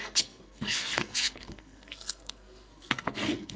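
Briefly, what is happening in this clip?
Close-up eating sounds of koshari: a plastic spoon scraping and scooping in a paper bowl.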